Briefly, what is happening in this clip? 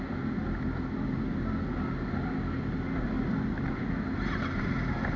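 Sport motorcycle engine idling steadily, a low even rumble.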